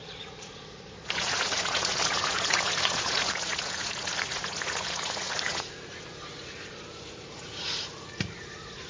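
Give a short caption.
Fish curry gravy bubbling and sizzling in a steel kadhai, with sharp knocks and scrapes of a metal ladle.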